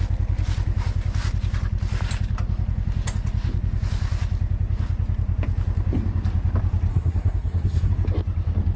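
Polaris Ranger side-by-side UTV driving along a rough dirt trail: a steady, low, pulsing engine note, with scattered knocks and rattles from the body over the uneven ground.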